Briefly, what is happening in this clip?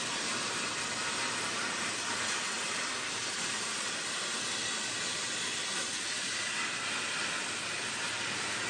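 Plasma torch of a portable CNC plasma cutting machine cutting metal plate.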